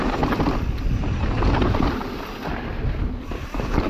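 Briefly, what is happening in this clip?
Mountain bike descending a dirt trail: wind rushing over the camera microphone, tyres rolling on dirt and the bike rattling with many small knocks.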